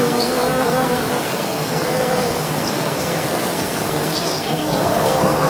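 A bee buzzing: a faint, steady hum that wavers slightly in pitch.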